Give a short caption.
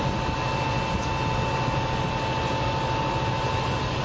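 A fire engine's engine running at a steady speed to drive its pump, a constant drone with a steady whine over it.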